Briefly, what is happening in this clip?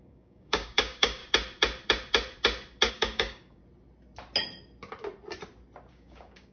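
Metal spoon tapping and scraping in a glass blender jar.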